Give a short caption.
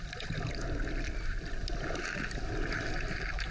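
Muffled water sound recorded underwater: steady moving and gurgling water with many scattered clicks and knocks.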